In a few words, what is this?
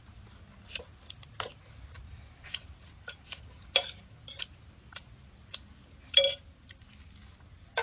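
cutlery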